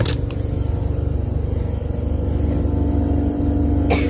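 A steady low hum and rumble with a faint steady tone, the background noise of a store interior. It opens with a few brief crinkles of a plastic wipes packet being set back on the shelf.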